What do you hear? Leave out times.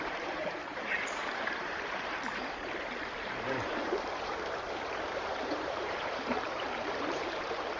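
Shallow river riffle rushing steadily around a wading angler's legs.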